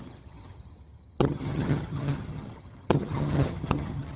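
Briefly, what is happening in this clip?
Argento Orchid 30 mm, 13-shot consumer fireworks battery firing.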